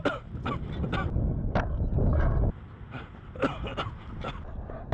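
A string of short, sharp vocal calls, about a dozen in five seconds, over a low rumble of wind on the microphone.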